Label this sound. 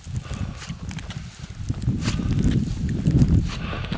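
footsteps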